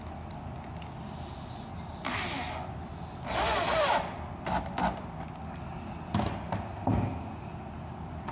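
Power drill-driver driving a wood screw down through a wooden birdhouse roof board. A short run comes first, then a longer, louder run about three seconds in, and two brief bursts that seat the screw. Two sharp knocks follow.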